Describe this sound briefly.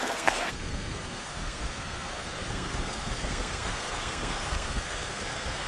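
Steady wash of small waves on the shore of the Saguenay fjord, with gusts of wind buffeting the microphone.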